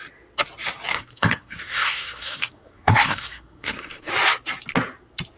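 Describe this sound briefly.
A hand potato masher crushing milk-soaked Oreo cookies in a bowl.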